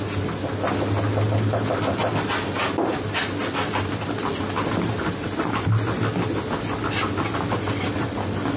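Cat eating raw chicken from a hand: faint wet chewing and licking, a run of small clicks and smacks, with a louder click about two and a half seconds in and another about five and a half seconds in.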